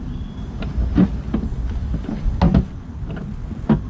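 Several sharp plastic clicks and knocks from the latch and lid of a hard Kawasaki motorcycle saddlebag being worked open by hand, the loudest pair a little past halfway.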